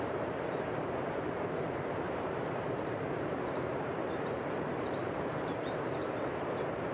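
Fast mountain river in high water rushing over rapids and rocks: a loud, steady rush of water. About halfway in, a small bird sings a short run of high chirps behind it for a few seconds.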